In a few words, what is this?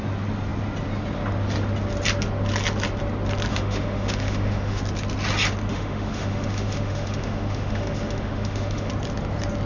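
spatula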